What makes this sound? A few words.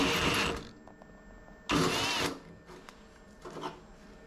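drill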